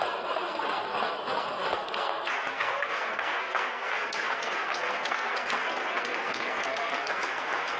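Audience applauding steadily, with a few voices talking underneath.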